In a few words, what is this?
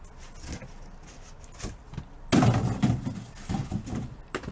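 knock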